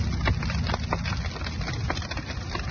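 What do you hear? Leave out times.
Large fire of burning car tyres crackling, with many sharp pops and snaps over a steady low rumble.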